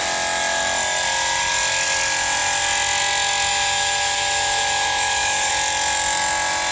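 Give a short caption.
Repaired 24-volt Leyland starter motor running free on a bench test, its switch held on the main contact, spinning with a steady whine and hum.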